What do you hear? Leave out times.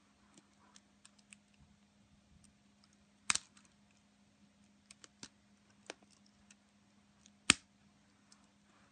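Lego Technic plastic parts being handled and pressed together: scattered light clicks and taps.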